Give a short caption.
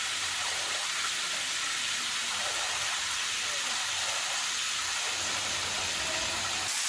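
Thin waterfall spilling and splashing down a layered sandstone rock face: a steady hiss of falling water.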